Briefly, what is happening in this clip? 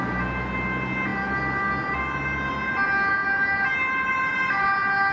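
Emergency vehicle's two-tone siren alternating steadily between a high and a low note, growing louder as it comes closer.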